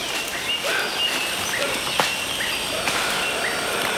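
Rainforest ambience: short, high chirping calls, likely birds, repeat roughly every half second over a steady background hiss, with a single sharp snap about two seconds in.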